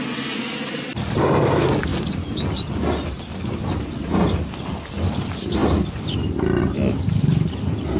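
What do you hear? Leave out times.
Buffalo giving deep grunting calls.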